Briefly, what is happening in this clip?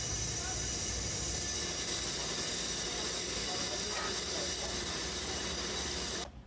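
JBC brake lathe running, its cutting tool skimming a brake rotor.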